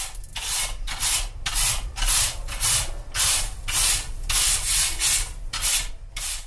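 A chimney sweep's bristle brush scrubbing inside a brick chimney flue, in an even rhythm of rasping strokes about two a second, over a low rumble.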